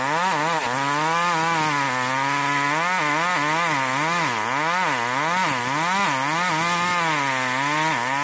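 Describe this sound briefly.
Chinese-made Stihl 070 clone, a two-stroke chainsaw with a blunt chain, ripping lengthwise through an ironwood (ulin) log; the engine note wavers up and down under load.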